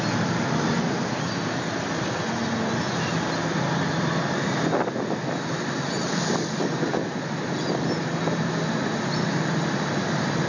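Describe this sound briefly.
Steady drone of a tour boat's engine under way, with water rushing in the churning wake and wind buffeting the microphone.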